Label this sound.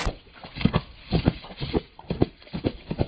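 car tire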